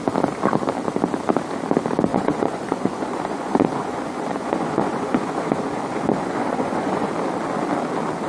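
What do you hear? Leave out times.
Steady rain hiss.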